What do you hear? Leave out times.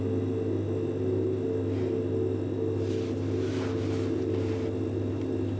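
A steady low hum of several layered pitches.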